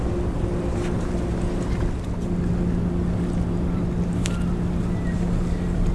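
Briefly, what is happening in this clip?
Small boat's outboard motor running slowly with a steady hum, with wind buffeting the microphone.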